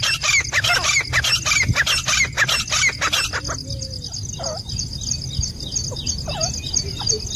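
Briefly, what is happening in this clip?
Grey francolin calling.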